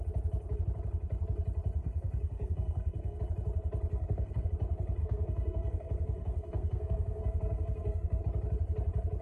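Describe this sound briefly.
A motor vehicle's engine running steadily with a heavy low rumble and a steady mid-pitched hum.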